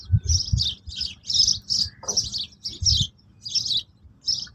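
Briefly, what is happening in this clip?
A flock of small birds chirping continuously in quick, short, high-pitched notes, with intermittent low rumbling underneath.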